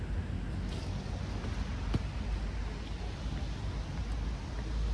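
Steady hiss of rain, with a single sharp knock about two seconds in.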